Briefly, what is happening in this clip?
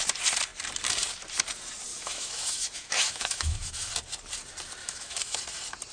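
Paper rustling and crinkling as the pages of a handmade paper journal are turned and paper ephemera cards are slid in and out of a pocket, in quick irregular rustles.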